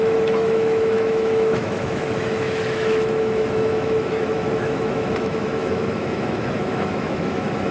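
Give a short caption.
Inside the cabin of a Bombardier CRJ regional jet on its takeoff roll: its rear-mounted General Electric CF34 turbofans at takeoff thrust make a steady whine that climbs slightly in pitch over a loud rushing roar.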